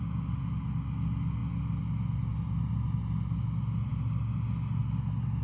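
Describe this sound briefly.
A low, steady engine drone that holds an even pitch.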